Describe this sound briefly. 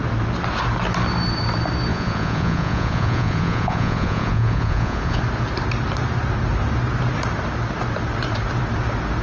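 Scattered clicks and taps from handling a small cardboard box and a coiled tattoo cable with a metal plug.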